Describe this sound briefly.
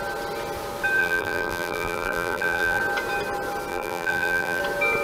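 Chimes ringing: clear metal tones at several pitches, set off at irregular moments, each ringing on and overlapping the others.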